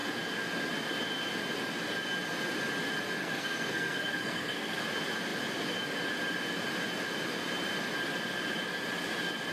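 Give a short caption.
Steady poultry-processing machinery noise with a high, steady whine, over vigorously churning water in a stainless-steel tank.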